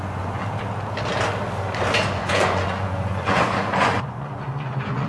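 Tracked excavator at work: its diesel engine hums steadily while several loud, harsh scraping and crashing bursts come in the middle, with a higher engine note setting in near the end.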